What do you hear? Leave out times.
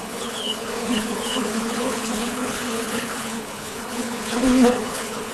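Honey bees buzzing in a steady, many-voiced low hum, with louder buzzes now and then as single bees fly close while coming and going.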